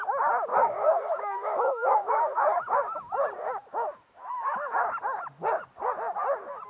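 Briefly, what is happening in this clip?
A harnessed sled dog team yelping, whining and barking without a pause, many dogs at once, the eager clamour of sled dogs held stopped on the trail before they can run.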